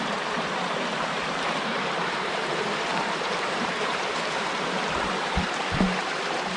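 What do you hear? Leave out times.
A small mountain creek running over rocks: a steady rushing of water.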